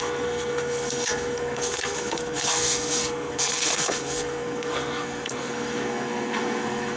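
Hands moving and setting down objects in a truck sleeper cab's storage cubby: a scattering of small clicks and knocks with two short spells of rustling, over a steady hum.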